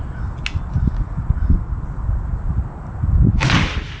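A single .22 LR shot from a Chiappa Little Badger single-shot folding rifle near the end: a sharp crack with a ringing tail under the range's roof, over a low rumble. A faint sharp tick about half a second in.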